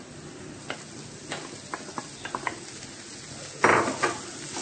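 Boiled soya chunks tipped into a nonstick pan of onion-tomato masala, frying with a low sizzle and a few light knocks. About three and a half seconds in, a wooden spatula scrapes and stirs them through the pan.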